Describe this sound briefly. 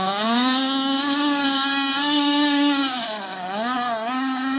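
Radio-controlled catamaran speedboat's motor running at speed as a high-pitched drone. It drops and climbs in pitch several times as the throttle is eased and opened again.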